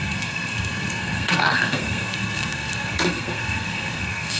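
A metal ladle stirring soup in a coated pot, with two short clinks of the ladle against the pot, about one and a half seconds in and again near three seconds in.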